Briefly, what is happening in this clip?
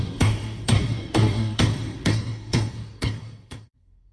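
Hammer driving a cold chisel through a rusted steel ring.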